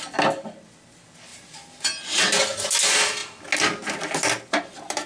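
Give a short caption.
Metal parts of a stainless-steel commercial coffee maker being handled, with irregular clattering, knocking and scraping. There are a couple of heavier knocks early on.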